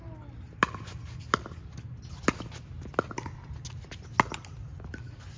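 Pickleball rally: paddles striking the hard plastic ball with sharp pops, about five hits roughly a second apart, with fainter ticks in between.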